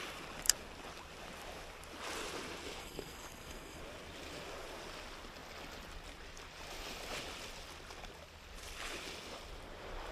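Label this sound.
sea waves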